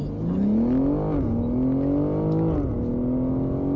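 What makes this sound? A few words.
car engine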